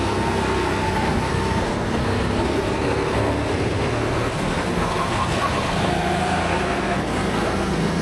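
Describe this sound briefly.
Onboard sound of a rental racing kart's engine running under throttle through corners.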